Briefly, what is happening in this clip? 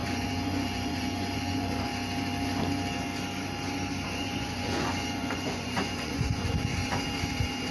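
Steady hum with several held tones from the on-board equipment of Choshi Electric Railway car 2001, an old electric railcar standing still, heard inside its driver's cab.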